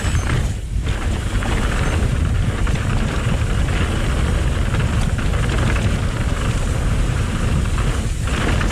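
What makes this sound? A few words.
mountain bike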